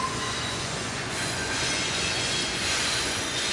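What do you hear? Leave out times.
Train wheels squealing on the rails over the rumble of a train rolling past.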